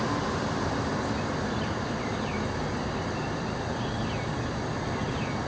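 A few faint, short high chirps from a caged blackthroat (black-throated canary), scattered over a steady background rumble and hiss.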